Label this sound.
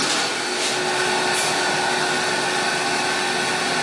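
spoon and machine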